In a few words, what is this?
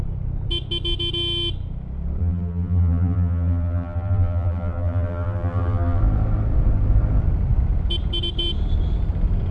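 scooter engine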